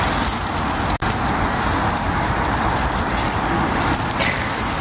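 Steady rush of road traffic noise, an even wash of passing cars with no distinct events. It briefly cuts out about a second in.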